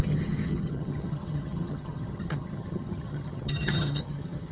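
Wind buffeting the microphone aboard a small catboat under sail, a steady low rumble with water washing along the hull. There is a short hiss about half a second in and a brief high squeak near the end.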